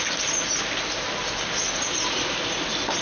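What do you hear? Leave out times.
Woodland birdsong: several small songbirds singing.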